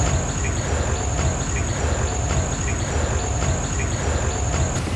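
An insect trilling in one steady, high-pitched tone that cuts off suddenly near the end, over faint short chirps repeating about every half second.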